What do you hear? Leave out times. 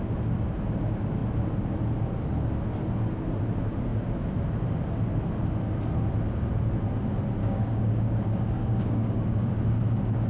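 Steady low mechanical hum of city background noise.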